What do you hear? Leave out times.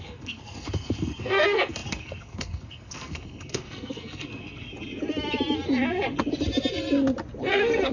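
Goats bleating repeatedly, a dozen or so wavering calls, some in quick pairs, over the light pecking clicks of pigeons eating seed.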